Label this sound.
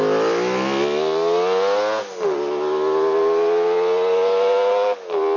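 motorcycle engine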